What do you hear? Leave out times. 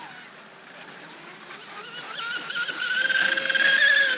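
Joysway Bancroft Mad Flow V3 F1 tunnel RC boat running a high-speed pass on a 4S battery, its electric motor and propeller giving a high whine.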